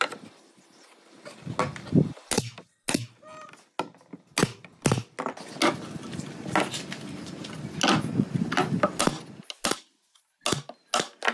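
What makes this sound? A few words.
angle grinder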